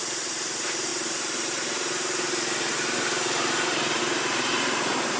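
A motor engine running steadily with a low hum, growing gradually louder.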